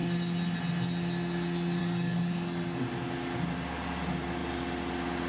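Tormach PCNC 1100 CNC mill side-milling 6061 aluminum with a 2-flute carbide end mill: steady spindle and cutting tones that shift in pitch about two-thirds of the way through as the cutter moves along the part.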